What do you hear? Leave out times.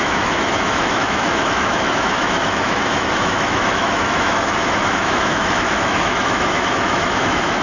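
Itema R9500 rapier weaving loom with a jacquard head running at full speed: a loud, steady, fast mechanical clatter of a weaving machine in production.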